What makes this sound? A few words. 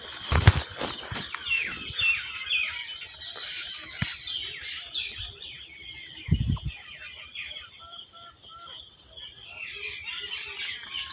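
bird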